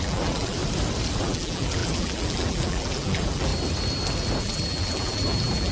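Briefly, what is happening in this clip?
Water pouring and splashing down onto debris like heavy rain, over a low rumble.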